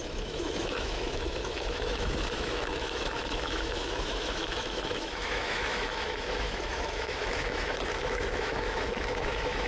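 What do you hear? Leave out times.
Gravel bike tyres rolling over a loose gravel track, heard from the handlebars, with a low rumble of wind on the microphone.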